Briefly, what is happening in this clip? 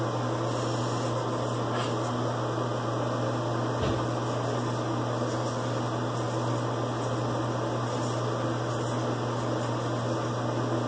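Vintage George & Sons Sheffield straight razor scraping through lather and stubble in faint, brief strokes, over a steady low hum.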